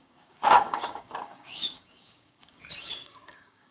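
Wet drumstick (moringa pod) pieces handled out of a bowl of water and dropped into a steel bowl: a loud clatter with dripping about half a second in, then softer clatters. Small birds chirp now and then.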